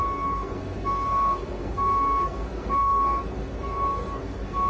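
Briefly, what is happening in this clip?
Crown electric reach truck running with a steady motor hum. Its warning beeper sounds a few single beeps.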